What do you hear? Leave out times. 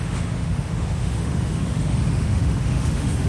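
Steady low engine rumble of a vehicle under way, running evenly without revving.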